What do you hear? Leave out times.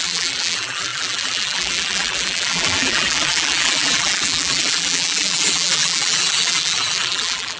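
Pre-war Lionel O-gauge tinplate electric trains running on three-rail track: a steady mechanical whir of motors, gears and wheels.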